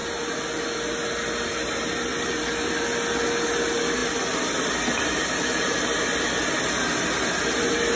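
Sandblast cabinet's air-fed blasting gun running: a steady hiss of compressed air and abrasive grit frosting the surface of a glass wine bottle, with a faint steady whine under it for the first half and again near the end.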